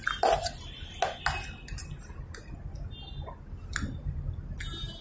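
Metal fork and knife clinking and scraping on a plate as baked eggplant is cut up, a few sharp clinks with a short ring, the loudest about half a second in. Soft, wet chewing between.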